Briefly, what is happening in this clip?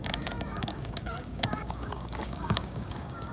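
Wood fire crackling in a stove, a steady scatter of sharp pops and snaps.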